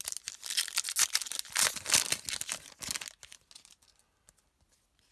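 A trading card pack's shiny wrapper being torn open and crinkled by hand, a dense crackling rustle for about three seconds that dies away about three and a half seconds in.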